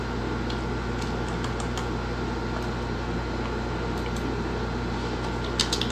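Steady low hum throughout, with a few scattered clicks and then a short run of computer keyboard typing near the end.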